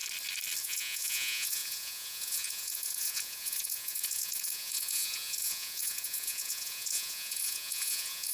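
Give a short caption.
Rapid small clicks, taps and light metallic rattles of screws and thin metal cover plates being handled and screwed down with a screwdriver. They sound thin and high-pitched, with almost no low end.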